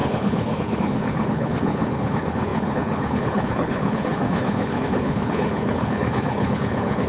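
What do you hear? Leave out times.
LHB passenger coach running at speed, its wheels clicking and rolling over the rails, heard from the open coach doorway.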